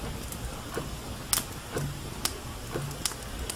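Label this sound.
ticking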